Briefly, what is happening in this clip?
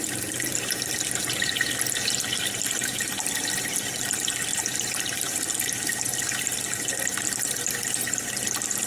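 Aquarium water bubbling steadily as a stream of air bubbles rises from the tank's pump, with many tiny pops over a faint low steady hum.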